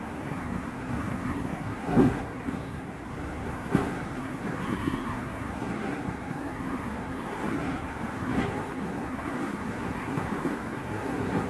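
A steady rumbling background noise, with two short knocks about two and four seconds in, the first the louder.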